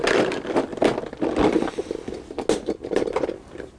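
Clear plastic multi-compartment storage case full of die-cast toy cars being handled and turned: a rustling clatter of plastic with sharp clicks, the strongest about a second in and again near the three-quarter mark.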